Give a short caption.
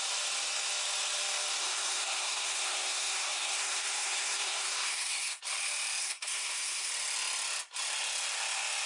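Power saw cutting PVC drain pipe.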